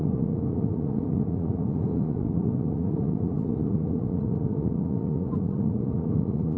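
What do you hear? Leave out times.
Cabin noise of an Airbus A320-214 heard from a seat over the wing on descent: a steady rush of airflow with the hum of its CFM56 engines.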